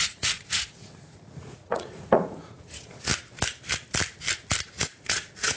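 Hand-twisted salt and pepper mill grinding, each twist a short dry crunch: a quick run of about four turns, then after a pause a longer run of about ten, roughly three turns a second.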